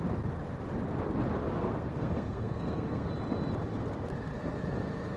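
Steady wind rush on the microphone with the motorcycle's engine and road noise, riding at speed in traffic.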